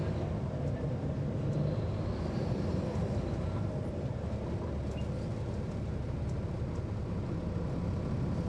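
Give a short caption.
Caterpillar C13 ACERT diesel engine of a 2009 NABI 40-SFW transit bus running, heard from inside the bus as a steady low drone.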